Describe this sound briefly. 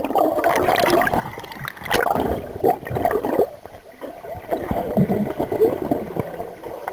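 Underwater pool sound.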